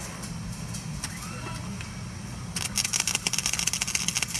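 Electric arc welder laying a bead on steel tube: a loud, dense crackle of the arc starts about two and a half seconds in, over a steady low hum.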